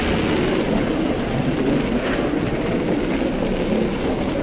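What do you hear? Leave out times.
Granite curling stone and the thrower's slider gliding over pebbled ice during a delivery.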